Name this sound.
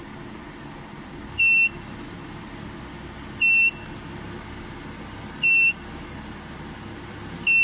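induction heater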